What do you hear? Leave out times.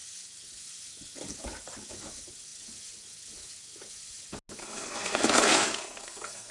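Steady hiss of a webcam microphone.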